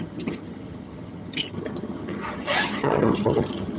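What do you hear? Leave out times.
Metal clicks and clinks of pliers working a part at the handle pivot of a hand-lever button press.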